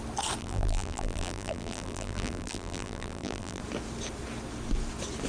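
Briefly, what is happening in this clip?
Close-miked chewing of a piece of chocolate.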